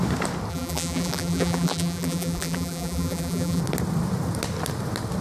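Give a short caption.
Wood campfire of split kindling crackling.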